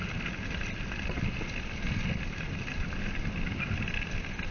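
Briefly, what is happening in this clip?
Mountain bike rolling down a rough dirt road, with a steady rumble of tyres on gravel and the bike rattling over the bumps.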